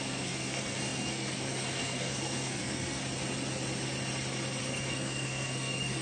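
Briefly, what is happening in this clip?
Steady, unbroken engine drone with a constant thin high whine above it: machinery running while jet fuel is pumped through the refuelling truck into an Airbus A320.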